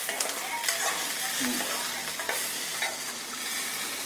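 Onion, garlic, green chillies and whole spices sizzling in hot oil as a steel ladle stirs them around the pan, with a few light scrapes and taps of the ladle. The masala is being fried until its raw smell is gone.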